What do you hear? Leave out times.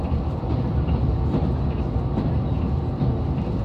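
KiHa 187 series diesel railcar running at speed: a steady diesel engine and running rumble, with repeated clicks of the wheels passing over rail joints.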